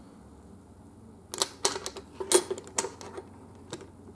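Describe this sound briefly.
Metal latches, a hook and a slide bolt on a wooden busy-board house being worked by hand.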